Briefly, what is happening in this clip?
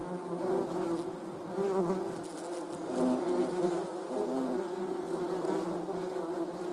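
A swarm of bees buzzing: several overlapping hums that waver and drift in pitch, rising and falling as individual bees pass.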